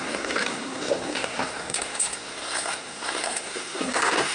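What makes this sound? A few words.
belt buckle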